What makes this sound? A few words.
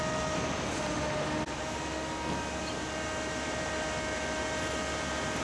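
traffic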